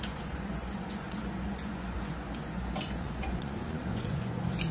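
Close mouth sounds of someone eating a baked chicken wing: scattered small wet smacks and clicks of chewing and pulling meat off the bone.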